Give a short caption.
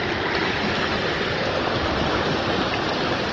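Shallow glacier-fed mountain stream flowing steadily over cobbles, a constant rush of running water.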